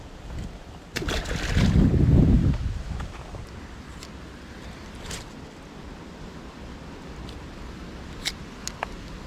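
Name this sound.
wind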